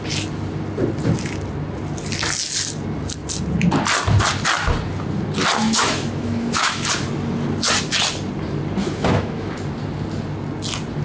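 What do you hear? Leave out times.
Clear plastic wrapping film crackling and rustling in irregular bursts as it is pressed around a rack of raw beef ribs.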